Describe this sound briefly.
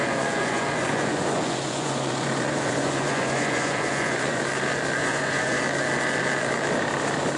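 Motorboat engine running steadily underway, with water rushing along the hull and spraying from the wake. There is a steady low drone and a higher whine that wavers in pitch.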